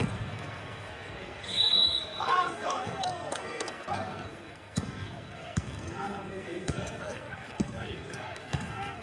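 A basketball bouncing on a hard gym court during play, with sharp thuds scattered through. There is a short high squeak about one and a half seconds in, and players' voices.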